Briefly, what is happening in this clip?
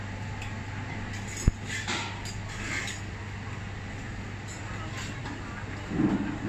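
Busy noodle-shop dining-room ambience: a steady hum of electric fans under indistinct diners' chatter.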